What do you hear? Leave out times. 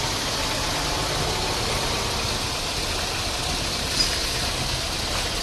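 Heavy lowboy truck's diesel engine running steadily at low revs, with three short hisses of released air from its air brakes spread through.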